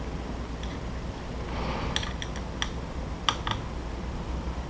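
A handful of faint, sharp light clicks and taps, mostly bunched between about two and four seconds in: small tools and printer parts being handled while the power supply is screwed to the frame.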